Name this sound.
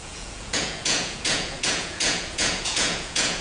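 hammering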